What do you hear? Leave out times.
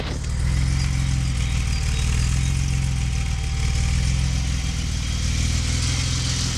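BMW E30's swapped-in M30B35 3.5-litre inline-six idling steadily.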